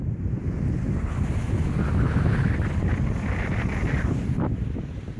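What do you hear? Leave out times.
Strong wind buffeting the microphone, mixed with ocean surf breaking and washing onto a sandy beach.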